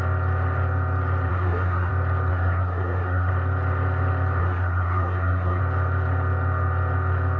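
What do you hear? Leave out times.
Electric motor of a radio-controlled model boat running steadily, a loud low hum with a set of steady overtones, heard from on board through the hull.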